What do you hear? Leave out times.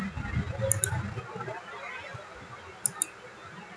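Computer mouse clicks.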